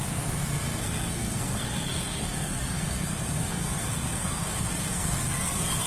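Steady street traffic noise of cars and scooters driving through standing floodwater, with a continuous low rumble.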